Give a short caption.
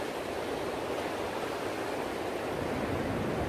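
Ocean surf.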